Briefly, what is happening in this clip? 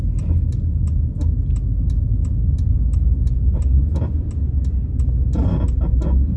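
Steady engine and road rumble heard inside the cabin of a moving Chrysler car driving slowly.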